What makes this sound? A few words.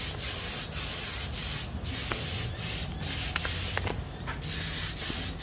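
spray gun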